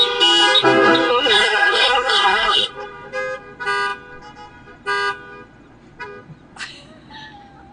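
Car horns honking together as a greeting of peace: several overlapping long blasts for about three seconds, then shorter scattered toots that die away by about five and a half seconds in.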